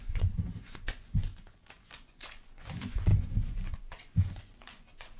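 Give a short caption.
Trading cards and their pack wrappers and boxes being handled on a table: rustling, crinkling and light clicks, with a few dull knocks.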